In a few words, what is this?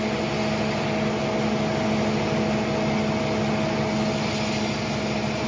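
band sawmill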